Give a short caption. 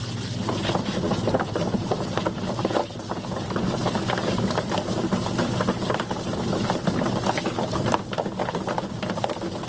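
Homemade washing-machine chicken plucker running: its belt-driven washer motor hums steadily while the rubber plucker fingers beat and tumble a scalded chicken, with a garden hose spraying water into the drum.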